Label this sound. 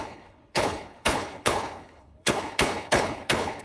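pistol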